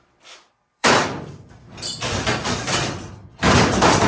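Sheet-metal body panels of a dirt late model race car banging and rattling as they are pulled off and handled: a loud crash about a second in, clattering, then another loud bang near the end.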